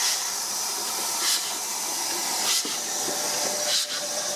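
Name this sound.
steam locomotive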